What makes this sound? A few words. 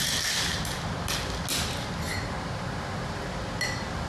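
cocktail shaker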